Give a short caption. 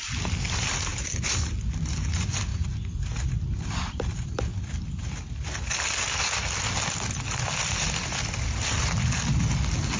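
Dry fallen beech leaves rustling and crunching in irregular bursts as a hand rummages through the leaf litter and handles mushrooms.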